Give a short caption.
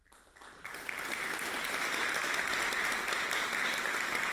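Brief near silence.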